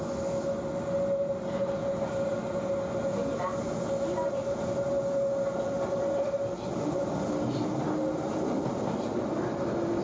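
Keihan Ishiyama-Sakamoto Line electric train running along the track, heard from inside its rear cab: steady running noise with a whine that fades about six and a half seconds in and gives way to a lower tone.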